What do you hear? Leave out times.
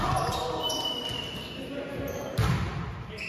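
A volleyball being struck again and again in an echoing gym hall during rallies: sharp slaps and thuds of ball on hands and floor, with players shouting and calling between hits.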